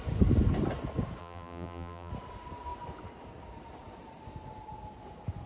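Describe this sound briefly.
JR West 227 series "Urara" electric train passing.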